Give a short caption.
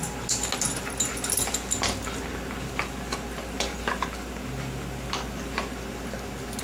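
Scattered sharp clicks and crackles from Siberian huskies rummaging after treats.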